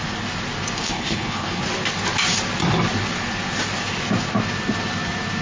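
Scattered light clicks and taps of a smartphone's plastic-and-metal frame being handled and turned over in the hands, the loudest a little under three seconds in.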